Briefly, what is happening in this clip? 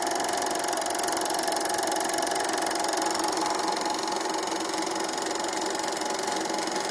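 Eumig 8 mm film projector running: a steady mechanical whirr of its motor, cooling fan and film drive.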